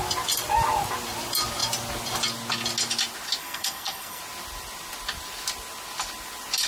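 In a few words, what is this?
crane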